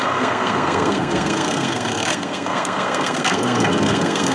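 Chevrolet Z71 pickup's engine running while it holds a boat trailer backed into the water on a ramp, with two sharp knocks, the louder about three and a half seconds in.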